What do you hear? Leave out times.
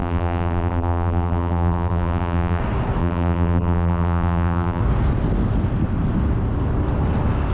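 A car driving in city traffic: steady engine and tyre rumble with slow swells of road noise, and a constant thin hum.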